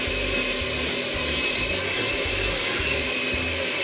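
Electric hand mixer running steadily, a constant motor whine with whirring beaters, creaming margarine with sugar in a glass bowl.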